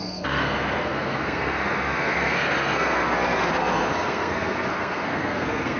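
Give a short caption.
A road vehicle passing by.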